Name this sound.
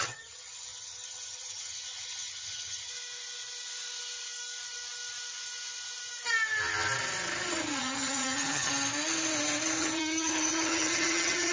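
cutter motor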